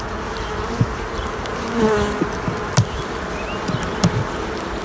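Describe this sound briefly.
Honeybees buzzing steadily around an open hive full of frames.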